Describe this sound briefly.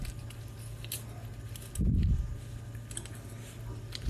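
Oysters being shucked by hand.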